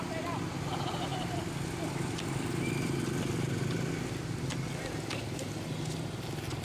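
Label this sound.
engine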